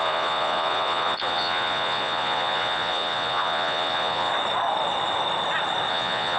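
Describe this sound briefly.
Night chorus of crickets and other insects: a steady high trill with a faster pulsing at higher pitch, over a continuous hiss of calling.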